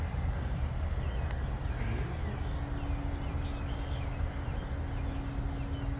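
Wind rumbling on the microphone, with the faint steady drone of a distant RC aerobatic plane's motor coming in about two and a half seconds in. A few small bird chirps sound in the middle.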